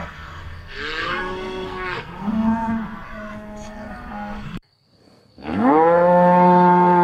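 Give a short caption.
Cattle mooing.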